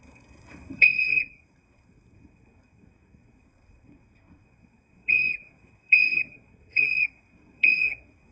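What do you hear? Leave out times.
Race-start whistle sounding a countdown: one blast.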